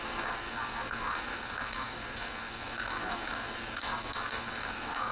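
Computer keyboard keys being typed: short clicks at an irregular pace, with a quick cluster about three and a half seconds in, over a steady low hum.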